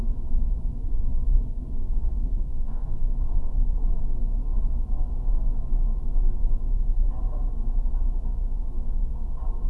abandoned metallic tower with lamp. geophone recording - low frequencies
14 August 2022, 18:10